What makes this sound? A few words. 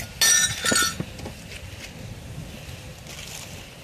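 glass clink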